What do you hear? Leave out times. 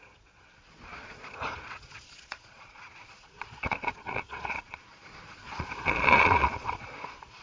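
Close handling noise from a hiker scrambling on limestone: clothing and backpack rubbing.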